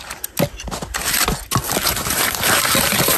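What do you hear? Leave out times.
Split firewood pieces knocking against each other as they are set crosswise into a log-cabin fire lay: a handful of sharp wooden knocks, with rustling and crunching in between.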